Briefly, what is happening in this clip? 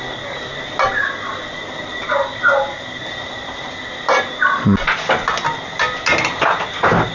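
A metal spoon scraping and clinking against a metal pot and a ceramic plate as boiled rice is dished out.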